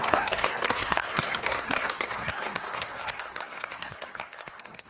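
Audience of schoolchildren applauding, dense clapping that thins out and fades over about five seconds. At the very start the last falling note of a group's loud shout dies away under it.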